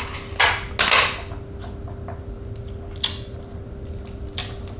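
Clear adhesive tape pulled off a desktop tape dispenser and torn, in a few short ripping bursts, the loudest about a second in, with weaker ones later.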